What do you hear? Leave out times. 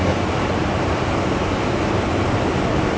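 Ocean surf breaking and washing up a sandy beach.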